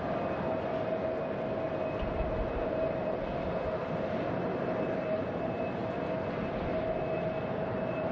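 Jet airliner engines running: a steady roar with a constant high whine.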